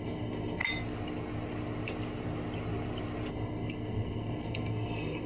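Eating sounds from a lobster meal: one sharp, ringing clink about half a second in, then scattered small clicks and, near the end, soft wet chewing over a steady low hum.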